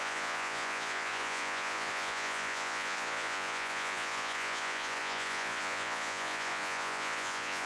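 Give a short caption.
A large theatre audience applauding steadily and continuously.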